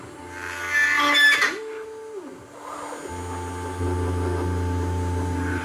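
CNC router spindle cutting into small plywood pieces with a 5 mm downcut end mill, with a loud burst of cutting noise about a second in. The machine's motors then whine up and back down in pitch as the head moves to the next piece, and a steady motor hum follows.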